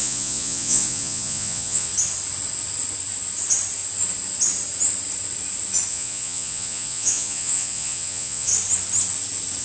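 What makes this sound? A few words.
insects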